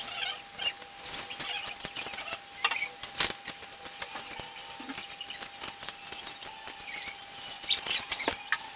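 Scattered clicks, taps and clinks of food preparation: a knife cutting chillies and cabbage by hand over a tray of sea snail shells. A faint steady tone runs underneath.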